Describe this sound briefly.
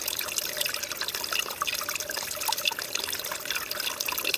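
Small forest stream trickling and splashing over stones and past a fallen log.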